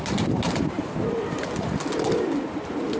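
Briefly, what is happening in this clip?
Kelkit crested pigeons cooing over and over, with several bursts of rapid wing flapping.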